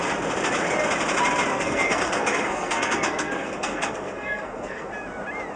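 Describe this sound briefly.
Freight train boxcars rolling slowly past: a steady rumble of wheels on rail with a few light clicks.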